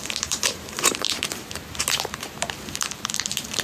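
A candy wrapper crinkling as fingers handle and unwrap it: a quiet, irregular run of sharp crackles.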